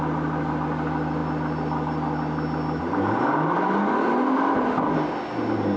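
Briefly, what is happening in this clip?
Mercedes-AMG S65's 6-litre twin-turbo V12 running at a steady raised idle just after starting.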